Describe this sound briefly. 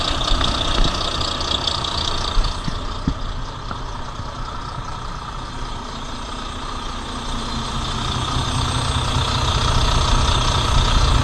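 Volvo D13 425 hp inline-six diesel engine idling steadily, sold as a good runner.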